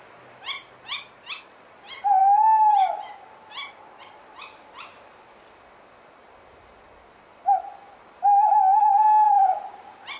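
Tawny owl calling: a run of short sharp calls, a loud hoot about two and a half seconds in, and a longer, wavering hoot about eight and a half seconds in.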